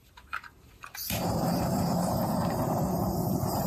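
Handheld butane craft torch clicked alight a little over a second in, then its flame hissing steadily.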